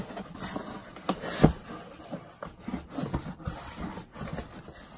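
A card reader being worked out of its box: scraping and rubbing of the packaging with scattered small knocks, and one sharp knock about one and a half seconds in.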